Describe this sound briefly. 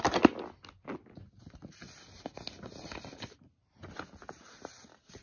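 Highlighters and markers clattering together as they are handled and put into a plastic binder pencil pouch, with the plastic crinkling.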